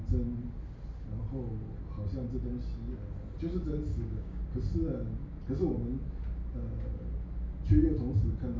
Nanhai Gallery - Young artists forum
Young artists forum, With curator and art critic and teacher Talk, Sony Pcm d50+ Soundman OKM II
台北市 (Taipei City), 中華民國, 21 July 2013, 17:29